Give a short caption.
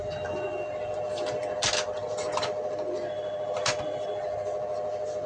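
Hard plastic clicks and knocks as the Mitsubishi FX3U-80M PLC's I/O card, CPU card and case parts are handled and pressed together. There are a few light ticks.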